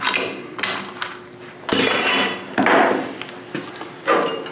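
Steel hand tools clinking and scraping against the change gears of a South Bend 10K lathe being taken apart: a string of sharp metallic clicks, with a longer ringing rattle about two seconds in.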